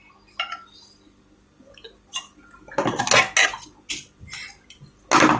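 Small clicks, taps and rustles of hands threading a coverstitch sewing machine: metal tweezers knocking against the needle area and thread being pulled. They come scattered, with a cluster about two and a half seconds in and the loudest ones near the end.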